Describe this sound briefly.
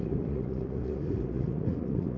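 Steady low rumbling noise with faint light ticks over it.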